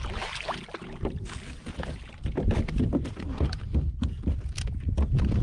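A redfish splashing at the surface beside a plastic fishing kayak as it is landed, followed by a run of sharp knocks and thumps as the fish is brought aboard and handled on the kayak.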